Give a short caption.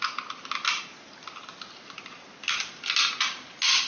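Plastic Mega Construx building pieces clicking and rattling as they are handled and pressed onto the red shell of a construction-set Poké Ball.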